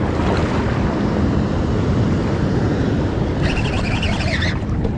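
Steady rush of wind on the microphone and river water, with a brief higher rasping noise about three and a half seconds in.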